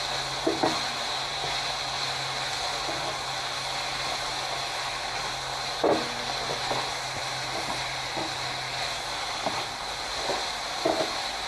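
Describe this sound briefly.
Noodle and vegetable stir fry in chow mein sauce sizzling steadily in a JML Copper Stone frying pan, with occasional clicks of tongs against the pan as the food is turned.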